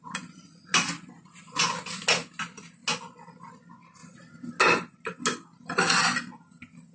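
Kitchen tongs clinking and scraping against an aluminium steamer tray and ceramic plates as steamed momos are lifted out and set down: a string of irregular clicks, the loudest about five seconds in, over a faint low hum.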